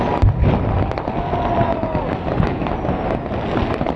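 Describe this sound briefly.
Fireworks going off in a dense, irregular stream of bangs and crackles.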